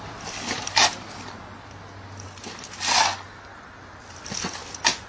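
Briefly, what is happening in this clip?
Steel shovel blade scraping and knocking into wet soil in a trench, with shovelfuls of dirt thrown into a wheelbarrow.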